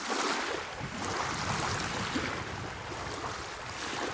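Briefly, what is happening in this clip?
Small waves washing on a sandy shore, with wind rumbling on the microphone.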